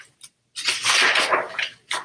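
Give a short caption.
Pages of a picture book being handled and turned: a string of short paper rustles.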